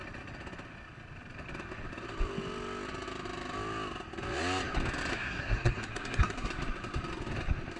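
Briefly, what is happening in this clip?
Enduro dirt bike engine running on a rough trail, revving up and down, loudest in two long stretches.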